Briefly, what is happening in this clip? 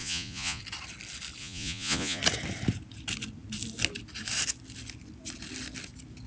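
Crinkling and crackling of plastic wrap and tissue paper as a homemade simple dimple fidget toy is squeezed and poked: many faint, irregular clicks.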